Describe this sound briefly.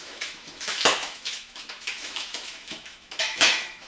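Plastic packing wrap crinkling and rustling as a knife cuts and tears it open, with irregular louder crackles and rips.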